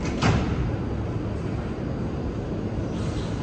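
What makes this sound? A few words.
subway doors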